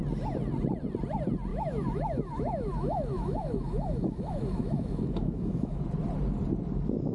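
Emergency-vehicle siren on a yelp cycle, rapid rising-and-falling wails about three a second, over a steady low rumble. The siren fades out about five seconds in.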